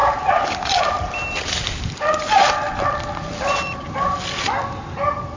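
Beagles baying while running a rabbit: several hounds' long voices overlap, thinning out and going quieter about four and a half seconds in.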